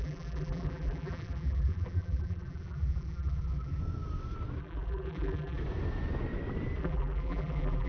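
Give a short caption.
Honda Shadow cruiser's V-twin engine running on the move, with wind buffeting the camera microphone. A thin whine slowly drifts up and down in pitch over the engine's low rumble.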